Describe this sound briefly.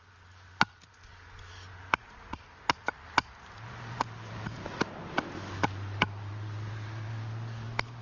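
Estwing hatchet chopping a notch into a green sapling pole propped on a stump.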